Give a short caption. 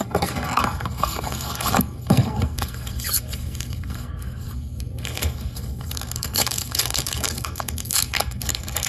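Foil booster-pack wrapper of a Pokémon TCG Paldean Fates pack being torn open by hand and crinkling, in two long spells of tearing and rustling.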